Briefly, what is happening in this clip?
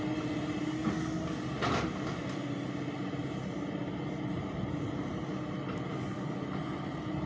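Hyundai excavator's diesel engine running under hydraulic load through its dig-and-dump cycle.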